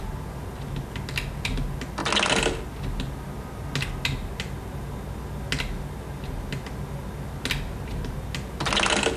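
Scattered clicks of computer keys being pressed, a few at a time, over a low steady hum. Two short bursts of hiss, about two seconds in and again near the end, are louder than the clicks.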